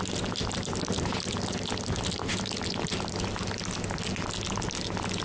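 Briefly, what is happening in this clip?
A litter of 32-day-old Bichon Frise puppies eating soft weaning food from one shared metal bowl: a dense, continuous patter of small lapping and smacking clicks.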